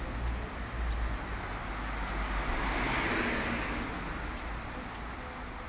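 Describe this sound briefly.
City street traffic: cars driving past one after another over a steady low rumble.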